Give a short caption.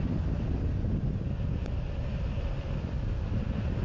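Steady rush of airflow buffeting the microphone of a wing-mounted camera on a hang glider in flight.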